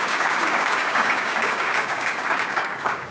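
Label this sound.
applause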